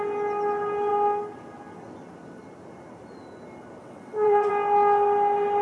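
Two long blasts of a horn at one steady pitch, each about a second and a half, the second starting about four seconds in.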